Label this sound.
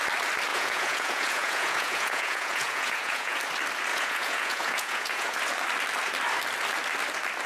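applause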